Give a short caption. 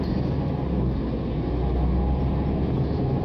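Inside a NABI 416 transit bus underway: the engine drones steadily.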